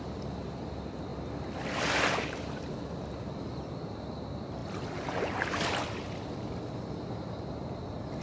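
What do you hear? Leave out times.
Gentle harbour waves lapping, a soft chapu-chapu.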